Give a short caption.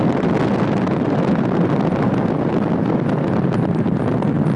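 Heavy wind buffeting on a phone microphone over the steady noise of a passenger car running close by.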